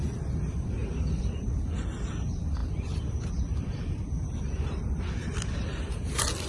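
Steady low outdoor background rumble, with a brief scratchy noise about six and a half seconds in.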